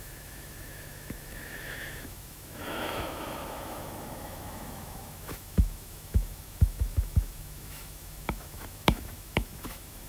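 A faint breath about three seconds in, then a run of irregular light taps and clicks of a stylus on a pen tablet while writing, about a dozen over the last five seconds.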